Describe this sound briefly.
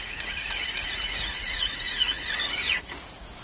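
Spinning reel on a feeder rod being wound in.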